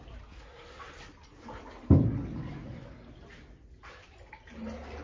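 Water splashing and lapping around a canoe as it is paddled through a brick-lined tunnel, echoing off the walls. One sharp knock about two seconds in, the loudest sound, which dies away over about a second.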